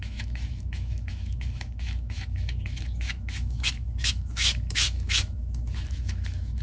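Fingertip rubbing dried masking fluid off watercolor paper: a quick series of short, scratchy strokes, with a few louder strokes about three and a half to five seconds in.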